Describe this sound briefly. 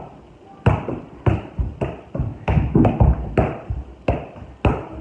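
A soccer ball being juggled with bare feet.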